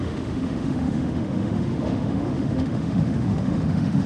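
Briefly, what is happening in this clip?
Small narrow-gauge diesel shunting locomotive's engine running steadily as it hauls an open passenger coach slowly along the track.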